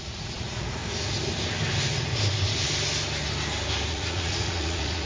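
A steady low mechanical drone with a hiss over it, building slightly over the first two seconds.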